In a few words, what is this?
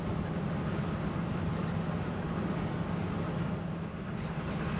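bus horn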